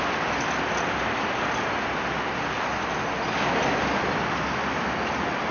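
Boeing 787-9 Dreamliner on short final, its jet engines at approach power giving a steady rushing rumble with no change in pitch.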